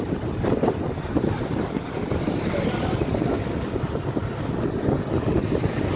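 Engine and road noise from a moving vehicle, with wind buffeting the microphone.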